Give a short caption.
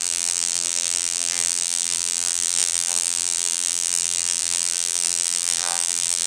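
Mutton and sliced onions sizzling as they fry in a nonstick pan, with a steel spatula scraping and tapping against the pan as they are stirred.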